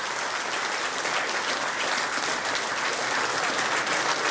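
Audience applauding, dense steady clapping from many hands.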